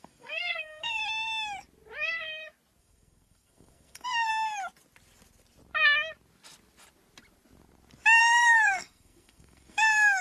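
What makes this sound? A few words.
cat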